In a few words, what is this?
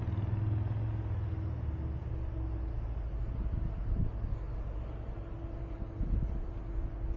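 engine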